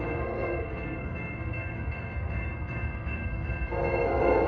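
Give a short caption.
Grade-crossing warning bells ringing steadily as an approaching passenger train sounds its multi-chime horn for the crossing in six blasts, the last two close together.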